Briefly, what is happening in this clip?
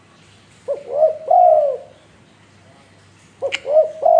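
Spotted dove cooing.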